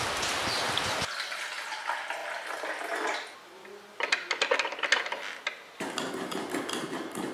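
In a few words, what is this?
rain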